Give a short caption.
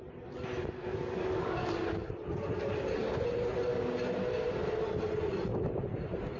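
A steady mechanical hum with two held pitches over a low rumble, crossed by irregular light knocks of footsteps on wooden dock boards.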